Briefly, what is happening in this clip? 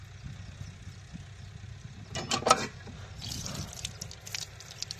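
Old cast-iron hand pump being worked.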